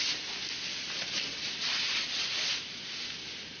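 Fabric rustling in several short hissy bursts as a plaid cotton shirt is pulled on over a top.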